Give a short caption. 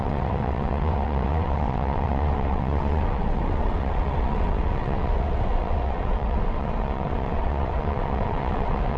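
Steady running noise of a MARTA subway car heard from inside the car: a continuous low rumble with a rushing band of wheel and track noise above it, unbroken throughout.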